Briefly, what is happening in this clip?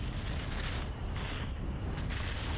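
Mountain bike descending a muddy, rooty forest trail.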